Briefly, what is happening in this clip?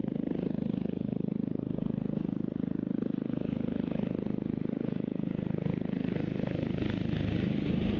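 Airbus H145 twin-engine helicopter running on the ground, its turbines and rotor going steadily and loudly.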